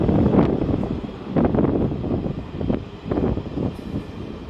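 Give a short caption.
Taiwan Railways General Electric E42C electric locomotive hauling a passenger train closely past: a rumble with a pitched hum that climbs as the locomotive goes by.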